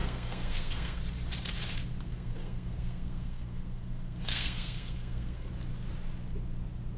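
Gloved hands rubbing and rustling against skin and fabric as the shin of a bent knee is pulled forward and pushed back in anterior and posterior drawer tests. There are a few brief swishes over a steady low hum, and no click or pop from the knee joint.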